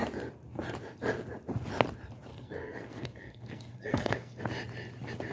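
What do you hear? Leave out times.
Breathing close to the microphone while walking, in irregular breaths, with scattered soft clicks and rustles.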